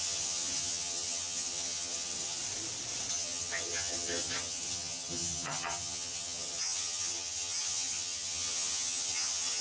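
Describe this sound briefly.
Beans-and-carrot stir-fry sizzling in a wok while it is stirred with a metal spatula, with light taps of the spatula on the pan.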